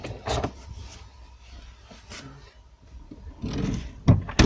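Clothing and body rubbing and bumping on a car seat and trim as a person climbs into a car, then a car door shutting with two heavy thuds near the end.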